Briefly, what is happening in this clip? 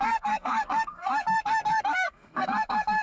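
A large flock of geese honking overhead, many birds calling at once in a dense, constant chorus, broken now and then by brief gaps.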